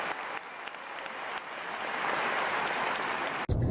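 Large concert audience applauding the symphony orchestra at the end of the performance, a dense steady clapping. Near the end it cuts off abruptly to a low rumble.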